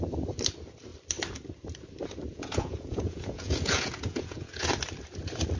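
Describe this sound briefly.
Hands rubbing and scraping over a taped cardboard shipping box, with irregular crinkling of the plastic packing tape.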